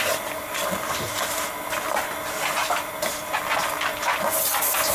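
Paper being handled on a desk: scattered small taps and clicks as a glued paper piece is positioned, then, about four and a half seconds in, a hand starts rubbing over the paper to press it down.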